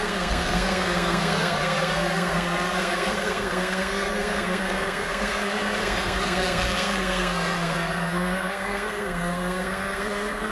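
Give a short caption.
Shifter kart's Honda CR125 two-stroke engine heard on board at racing speed. Its high buzzing note holds steady.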